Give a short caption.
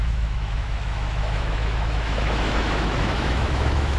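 Muddy water surging and splashing along the side and wheels of a Nissan Patrol Y62 four-wheel drive as it pushes through a flooded stretch of dirt track, over a steady low rumble.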